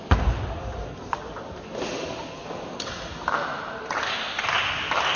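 A loud thud about a third of a second in and a light tick a second later. Then spectators' applause and voices build up from about three and a half seconds in, growing louder.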